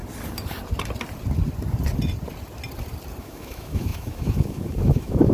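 Wind buffeting the microphone in uneven gusts, loudest near the end, with a few faint clicks from a glass jar and plastic tubing being handled.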